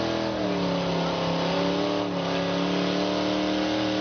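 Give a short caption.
Small-block V8 of a Chevrolet pickup at full throttle, pulling a weight-transfer sled.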